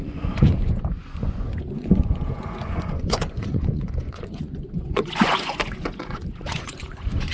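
Wind buffeting the microphone over open water, broken by several sharp splashes and knocks as a hooked fish thrashes at the surface beside the skiff and is brought aboard.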